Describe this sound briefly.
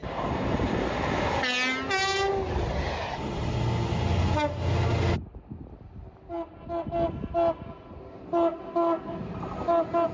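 Horns of several passenger trains sounding as they pass at speed. The blasts range from short repeated toots to longer held notes, and some fall in pitch as the train goes by, over the rumble of the passing train. The sound breaks off abruptly several times as one pass gives way to another.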